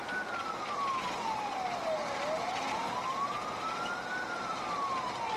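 Fire engine's siren wailing, slowly rising and falling with a full up-and-down cycle about every four seconds, heard from inside the cab over steady road and engine noise.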